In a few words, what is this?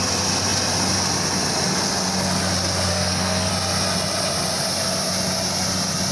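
combine harvester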